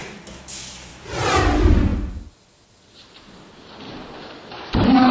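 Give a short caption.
A few sharp thumps and swishes of hand strikes and a partner taken down onto the mats.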